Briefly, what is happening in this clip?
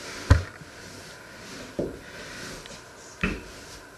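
Wooden rolling pin working a thin sheet of dough on a floured wooden worktop: soft rolling rustle broken by about half a dozen irregular dull knocks of wood on wood.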